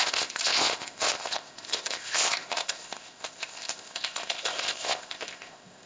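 Plastic wrapper of a Topps baseball card pack being torn open and crinkled in the hands: a dense run of crackles that dies away about five seconds in.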